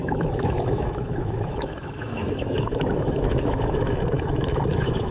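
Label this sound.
scuba bubbles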